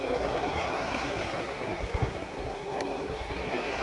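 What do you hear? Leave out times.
Choppy water splashing and rushing past a moving boat.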